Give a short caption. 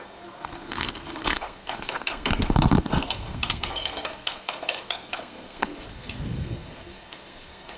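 Plastic faucet mounting nut being spun by hand up a faucet's threaded shank under a porcelain sink.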